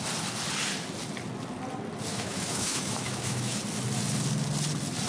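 A hand in a thin plastic glove tossing and squeezing shredded jellyfish and carrot in a plastic bowl: an irregular rustling that comes and goes, fuller in the second half.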